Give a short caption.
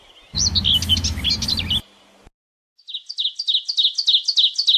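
Small birds chirping and singing over a low background rumble. The sound drops out abruptly several times.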